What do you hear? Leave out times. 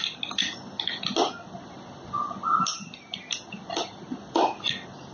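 Utility knife cutting open a cardboard phone box: irregular crackles, scrapes and clicks of the blade and packaging, coming in short clusters with brief lulls between.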